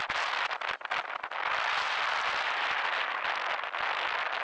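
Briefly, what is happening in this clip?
Spectators on the sideline of a youth soccer match cheering and clapping.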